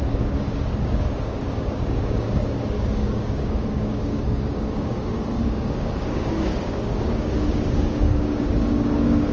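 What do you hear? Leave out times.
Motorboat engines running, with several engine notes that shift in pitch as the throttle changes.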